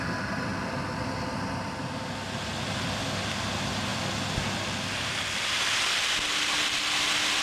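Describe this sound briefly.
Diced raw chicken sizzling in a hot non-stick frying pan.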